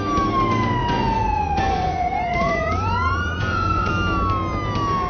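Ambulance siren wailing in slow, long glides: a tone falls steadily for about two seconds, then a second wail rises and crosses it, over a low steady rumble.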